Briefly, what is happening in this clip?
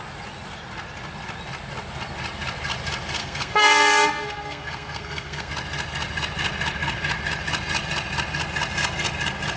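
WDM-3A diesel locomotive hauling a passenger train as it approaches, its engine and wheels getting steadily louder.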